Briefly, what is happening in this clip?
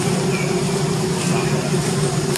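Steady buzzing hum of flying insects in the tree canopy.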